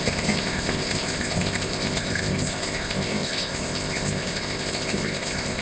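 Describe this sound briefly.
Vintage Candy 133 front-loading washing machine during a rinse: faint, steady trickling and sloshing of rinse water in the turning drum.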